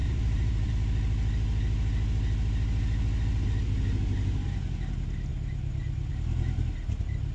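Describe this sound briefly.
Dodge Ram pickup truck's engine idling steadily with the hood open, its pitch sagging briefly and recovering a few times.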